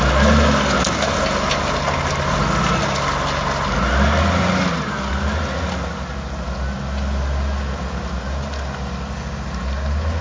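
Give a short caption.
Diesel engine of a Volvo wheel loader running under load, swelling and easing with the throttle several times.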